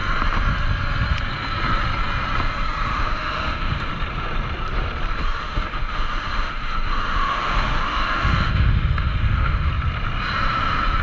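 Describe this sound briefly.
Talaria Sting electric dirt bike riding a dirt trail: a steady motor whine that rises and falls a little in pitch with the throttle, over the noise of tyres on dirt and gravel, scattered rattles and knocks from bumps, and wind on the microphone.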